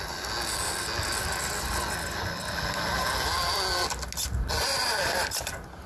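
Brushless outrunner motor of an RC rock crawler whining, its pitch gliding up and down with the throttle as it crawls over rock. Tyres and chassis scrape on the stone, with a few sharp knocks about four and a half seconds in.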